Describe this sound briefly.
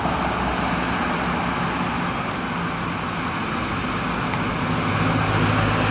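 Road traffic: cars passing one after another.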